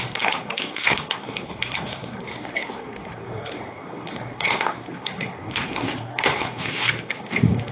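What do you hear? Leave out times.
Hands handling Kinder Joy plastic packaging: irregular sharp clicks and crinkling as the orange toy capsule is worked open.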